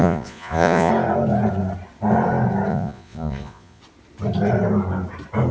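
Dogs growling as they scuffle: low, drawn-out growls in about four bouts of a second or so, with short gaps between them.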